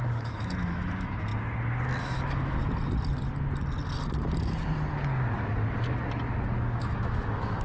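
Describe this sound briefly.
A motor engine running, its low hum slowly drifting up and down in pitch over a steady wash of wind and water noise.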